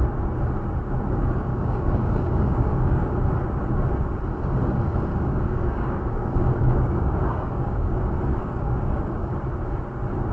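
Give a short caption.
Car driving steadily on an open country road, heard from inside the cabin: a continuous low rumble of tyres and engine with no sudden events.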